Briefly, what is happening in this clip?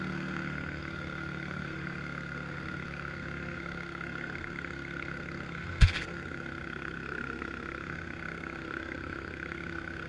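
1986 Honda FourTrax 350 ATV's single-cylinder four-stroke engine running steadily under way.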